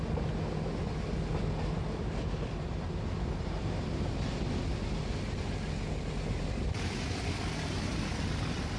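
Nilgiri Mountain Railway train running on its metre-gauge track: a steady rumble of the carriages, heard from an open window with wind buffeting the microphone. The noise turns brighter and hissier about six and a half seconds in.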